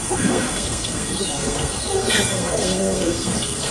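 Birds calling: a run of short, falling chirps, high-pitched and repeated, over lower clucking calls.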